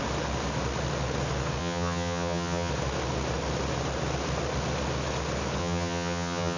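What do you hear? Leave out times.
Rolls-Royce Griffon V12 piston engines of an Avro Shackleton Mk 2 running steadily during a ground run, their contra-rotating propellers turning. The result is a loud, even drone with a deep hum that stays unchanged throughout.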